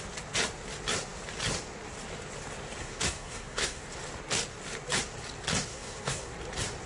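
Leafy garden plants rustling and snapping as weeds are pulled by hand: short crackling rustles, one or two a second, with a brief pause about a third of the way through.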